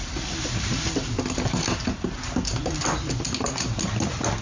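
Toy poodles' claws clicking on a hard floor as they move about, in quick, irregular clicks that come thicker about halfway through.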